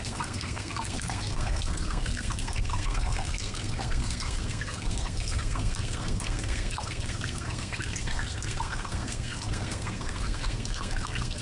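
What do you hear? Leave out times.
Metal spoon stirring and scooping thick, wet marinated mutton in a glass bowl and into a pot.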